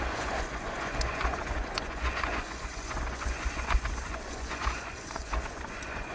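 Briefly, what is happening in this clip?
Wind buffeting the microphone over the steady hiss and crunch of bicycle tyres rolling on a gravel and mud track, with scattered small clicks and rattles.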